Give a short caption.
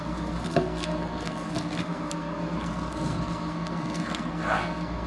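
Knife slicing through a juicy smoked brisket point: soft wet squishing, with a few sharp knocks.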